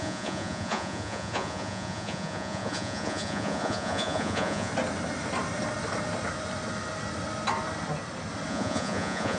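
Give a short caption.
Komatsu PC230NHD-7 crawler excavator running: the diesel engine and hydraulics hum steadily, with scattered metallic clanks from the steel machine.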